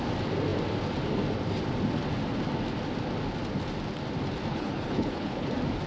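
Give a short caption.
Steady rush of rain and tyres on wet pavement, heard inside a Tesla Model X's cabin at highway speed.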